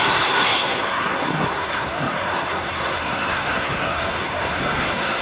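A train rolling along the track: a steady rumble with a few low knocks about one to two seconds in.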